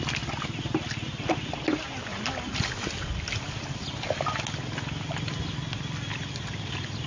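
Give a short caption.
Hands and legs working through a shallow muddy puddle: scattered splashes and wet mud squelches over a steady low background noise.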